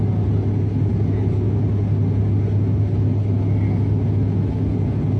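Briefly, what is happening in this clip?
Cabin noise of a high-wing turboprop airliner in flight: a steady engine and propeller drone with a deep, even hum.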